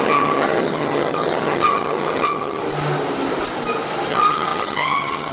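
Ikarus diesel city buses passing close by, engine and tyre noise running steadily, with short high-pitched squeaks scattered through it.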